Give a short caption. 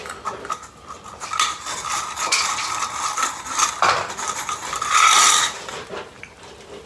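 Metal utensils and dishes clinking and scraping as cat food is spooned out into bowls. The sound is a run of scattered short clicks and scrapes.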